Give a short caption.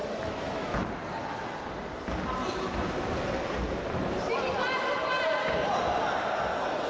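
Voices shouting in an echoing sports hall during an amateur boxing bout, over repeated dull thuds of gloved punches landing.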